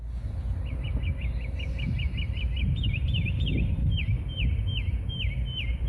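Wind rumbling on the microphone outdoors, with a bird repeating a short, hooked chirp in a quick run of about five a second that slows to about two or three a second halfway through.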